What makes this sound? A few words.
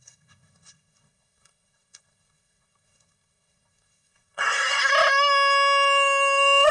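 rooster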